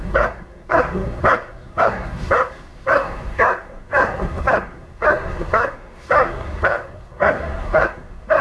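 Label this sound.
dog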